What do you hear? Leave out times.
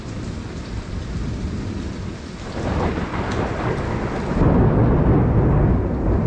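Tropical thunderstorm: steady rain under rolling thunder.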